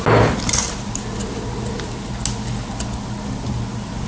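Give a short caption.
Small plastic and metal parts clicking and tapping as an inline RJ45 Ethernet coupler is handled and taken apart. There are scattered light clicks.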